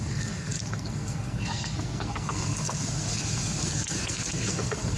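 Macaque chewing on a corn cob: scattered crisp crunches and clicks, most of them about four seconds in, over a steady low rumble.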